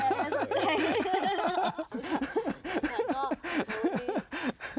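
A small group of people laughing together, several voices at once in short chuckling bouts. The laughter is densest in the first two seconds and then trails off into lighter chuckles.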